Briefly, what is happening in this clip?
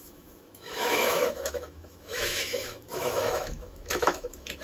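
Hard plastic parts of a Megazord toy clicking and scraping as they are handled and pulled apart, in irregular sharp clicks and a few short rustling bursts.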